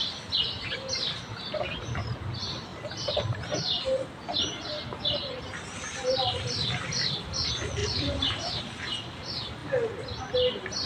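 Small birds chirping continuously, quick high downward-swept chirps several a second, with faint crunching of dry cat food as a cat eats.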